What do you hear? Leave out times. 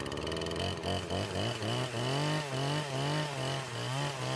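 Radley 50cc two-stroke chainsaw starting after sitting unused for about a month: two short bursts.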